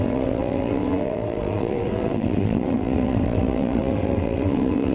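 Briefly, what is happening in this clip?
BMW E36 M3's 3.0-litre straight-six, heard from inside the cabin while being driven hard on track. It revs up through the gears.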